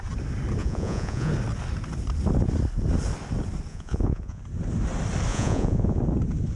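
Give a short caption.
Wind rushing over a helmet-mounted microphone during a fast downhill run, with the hiss of a sit-ski carving through snow.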